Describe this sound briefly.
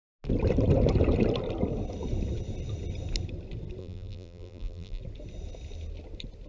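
Underwater recording of scuba divers' regulators.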